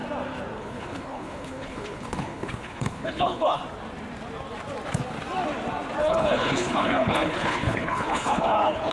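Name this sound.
football kick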